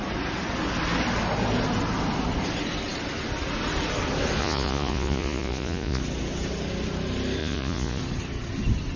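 Road traffic: vehicles passing by with a steady rumble, swelling and fading twice in the first half.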